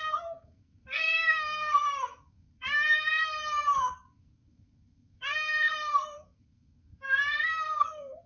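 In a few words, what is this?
cat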